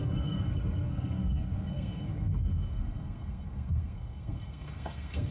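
Cabin rumble of a 71-931M Vityaz-M tram slowing for a stop, with a faint falling whine as it brakes. A few sharp clicks near the end.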